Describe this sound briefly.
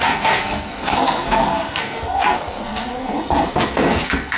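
Steel dog food bowls clattering, set down one after another on a wooden floor, with dogs giving short high whines among them.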